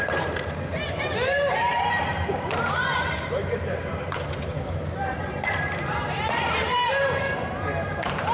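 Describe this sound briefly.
Softball infield practice: distant shouts and chatter from players, with scattered sharp pops and cracks of bat on ball and ball into glove, over a steady low hum.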